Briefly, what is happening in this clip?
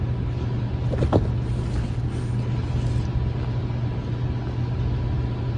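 Steady low hum of room background noise.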